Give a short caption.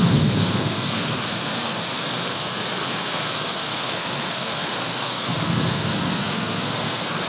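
Thunderstorm.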